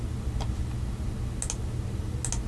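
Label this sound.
computer mouse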